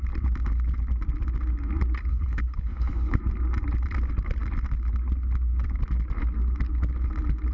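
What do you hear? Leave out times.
Mountain bike riding on a dirt forest trail, heard close up: a steady low rumble of wind and tyre noise, with many small rattles and knocks throughout.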